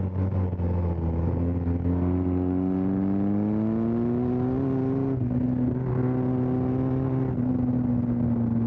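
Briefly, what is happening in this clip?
BMW R1250 GS Adventure's 1254 cc boxer twin pulling hard, its pitch climbing through the revs and dropping back sharply at each quickshifter upshift, several times.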